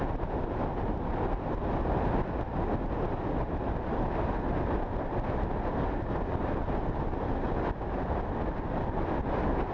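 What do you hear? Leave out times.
Steady road and wind noise of a vehicle driving along a highway at speed, an even rush with no distinct events.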